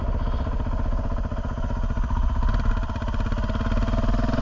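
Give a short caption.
Dirt bike engine running while riding, its pitch rising and falling with throttle and gear changes, over a steady low rumble of wind on the microphone.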